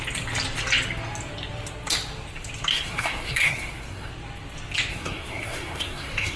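Pieces of raw chicken being put into a bowl of yogurt-and-spice marinade: a few faint wet taps and plops spread over several seconds, the clearest about two seconds in.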